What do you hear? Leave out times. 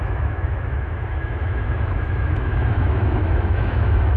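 Airbus A330 jet airliner's Rolls-Royce Trent 700 engines at take-off power during the take-off roll and lift-off, growing steadily louder.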